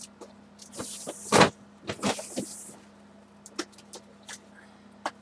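Craft supplies being handled on a tabletop: scattered light clicks and knocks with two short stretches of rustling, the loudest knock about one and a half seconds in, over a steady low hum.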